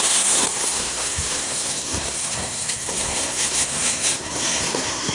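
A small Pyroart Glühwürmchen ground light firework being lit: its fuse hisses and spits loudly for about a second, cutting off suddenly, then the firework burns with a quieter steady hiss and faint crackle.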